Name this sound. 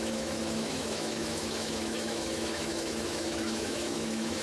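shower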